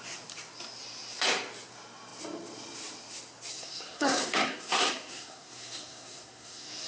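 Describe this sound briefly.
Paintbrush sweeping soot and ash out of a wood stove's combustion-chamber opening into a plastic dustpan: soft brushing and scraping, broken by scattered sharp knocks and taps.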